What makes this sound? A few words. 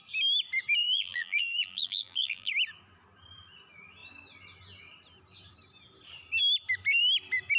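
magpie-robin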